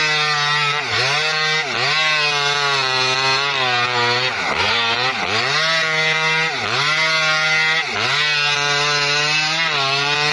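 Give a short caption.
Small Maestro two-stroke chainsaw ripping lengthwise through a coconut palm trunk under steady load.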